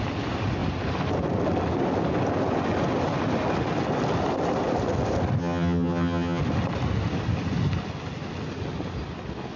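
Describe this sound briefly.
Wind buffeting the microphone, with a low rumble underneath.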